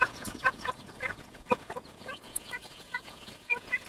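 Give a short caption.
Close-up eating sounds of a man chewing spicy young egg yolks: many short wet clicks and smacks.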